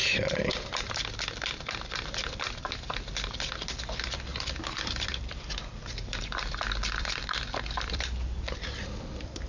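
Irregular crinkling and small sharp clicks of handling noise, busy for most of the stretch and thinning out near the end, from paint containers being picked over between pours.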